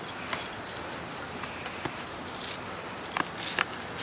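A pit bull leaping at and tugging a rope toy on a spring pole, making a few scattered light clicks and jingles over a steady hiss.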